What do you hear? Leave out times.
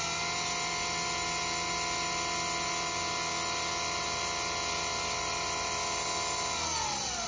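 Nespresso Vertuo coffee machine brewing, its capsule spinning with a steady high motor whine.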